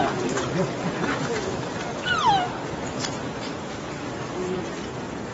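Two short, high calls from a macaque, each sliding down in pitch, one right at the start and a second about two seconds in.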